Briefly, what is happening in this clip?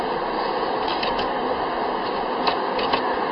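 Playing cards being handled and laid down, giving a scattering of light clicks and snaps, some in quick pairs, over a steady background hiss.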